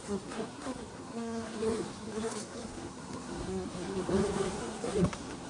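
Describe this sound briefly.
Feral honey bees buzzing close around their nest entrance in a hollow pine tree: a wavering hum that swells and bends in pitch as individual bees fly past the microphone. Frequent sharp ticks are scattered through it.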